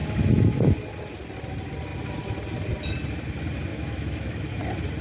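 Low, steady rumble of an approaching train's diesel locomotive, not yet in sight, with a brief loud rush of noise about half a second in.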